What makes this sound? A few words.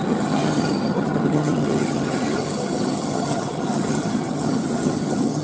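train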